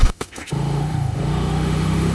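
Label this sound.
motorcycle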